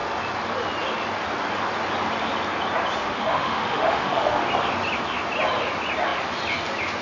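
A bird calling in two quick runs of short high notes, over a steady background hiss.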